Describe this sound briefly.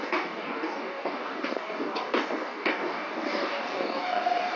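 Tren de la Costa electric light-rail train rolling past close by at low speed as it runs into the terminus. Its wheels click sharply over rail joints several times, over steady rolling noise and a faint whine that falls slightly in pitch.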